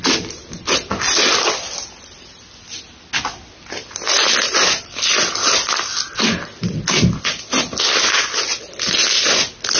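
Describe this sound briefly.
Foam-bead slime (floam) being kneaded, squeezed and pulled by hand: dense, irregular runs of quick crackles and squelches as the beads pack and pop.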